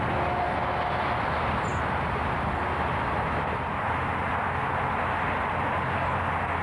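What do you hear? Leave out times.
Light-aircraft piston engines running steadily in the distance: a low, even hum under a steady hiss.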